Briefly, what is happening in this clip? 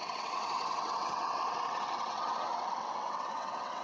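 Model Class 47 locomotive's ESU hifi sound decoder playing diesel engine sound through its on-board speaker; it swells as the train passes.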